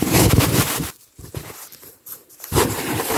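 Rustling and handling noise of the phone moving against bedding, in two spells: about a second of it just after the start, then again from about two and a half seconds in.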